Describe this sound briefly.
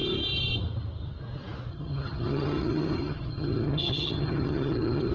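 Motorcycle engine pulling hard in traffic.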